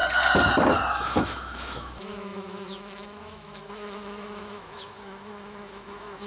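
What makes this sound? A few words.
insect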